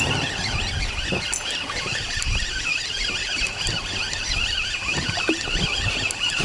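Spinning reel being wound in steadily while a hooked fish is played, a continuous squeaky whir, with wind rumbling on the microphone.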